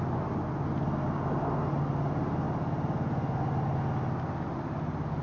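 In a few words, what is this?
engine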